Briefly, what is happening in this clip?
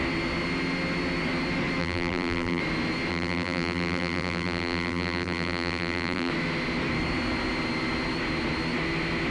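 Syma X5C quadcopter's small electric motors and propellers whining steadily in flight, heard close up through the drone's own onboard camera microphone. The high whine wavers slightly in pitch and swells a little a couple of times.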